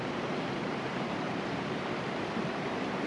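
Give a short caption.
A loud, steady rushing noise that does not change or break.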